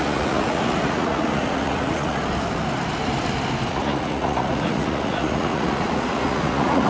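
Steady city street traffic noise as an NYPD Ford F-350 Super Duty pickup drives slowly past and pulls away, with no siren.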